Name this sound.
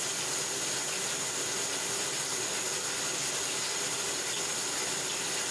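water tap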